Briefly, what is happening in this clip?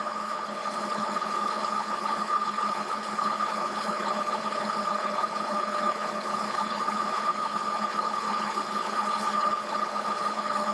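Metal lathe taking a boring cut, the boring bar cutting the bore of a spinning metal plate: a steady machine hum with a higher whine over it.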